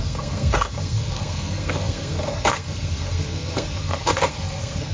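A few sharp knocks over a low steady hum: one about a second in, one near three seconds, and a quick double about a second before the end.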